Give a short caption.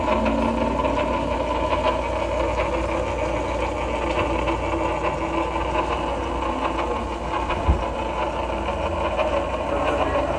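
Bell & Howell Filmo Master film projector running: its motor and mechanism make a steady, rapid clatter.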